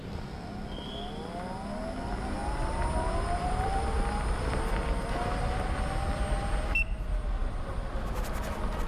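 Begode RS 19 high-torque electric unicycle's hub motor whining as the wheel accelerates hard, its pitch rising over several seconds, with heavy wind rumble on the microphone. Near the end a second whine falls in pitch.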